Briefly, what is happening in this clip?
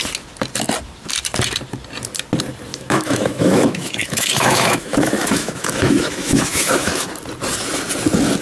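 A taped cardboard mailing box being opened by hand: packing tape scraped and ripped off and cardboard rubbed and torn, in irregular scratchy strokes.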